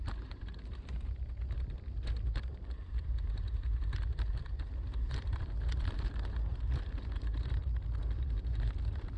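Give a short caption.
Wind rushing over a handlebar-mounted action camera on a moving bicycle, with frequent knocks and rattles as the bike rolls over rough trail and gravel.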